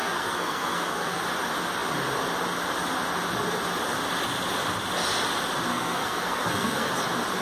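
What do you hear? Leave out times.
Steady rushing noise, with about half a dozen brief, sharp thumps scattered through it from bare feet striking a hard floor as a dancer moves.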